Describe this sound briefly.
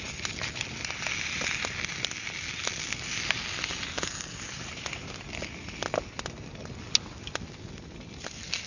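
Bratwurst sizzling in a frying pan over a crackling wood campfire, with sharp pops and crackles from the burning wood throughout.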